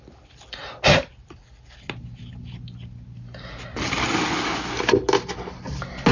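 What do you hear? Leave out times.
Light clicks and a sharp tap of plastic cups and a silicone mold being handled on a workbench.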